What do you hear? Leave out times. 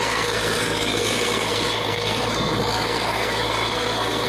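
Diesel engine of a small Komatsu D20P crawler bulldozer running steadily under load as it pushes soil.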